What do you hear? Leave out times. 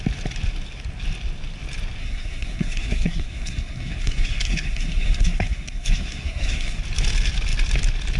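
Radon Slide Carbon enduro mountain bike descending a rough dirt trail at speed: tyre noise on dirt and loose stones, with frequent sharp clicks and knocks as the bike rattles over bumps. Heavy wind rumble on the microphone.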